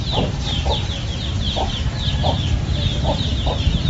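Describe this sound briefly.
Chickens clucking, with short calls scattered through and a rapid high chirping that keeps up throughout, over a low rumble.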